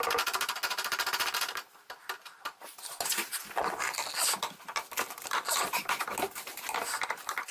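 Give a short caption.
A wrench working the dishwasher's front levelling legs to lower them: irregular sharp metallic clicks and knocks.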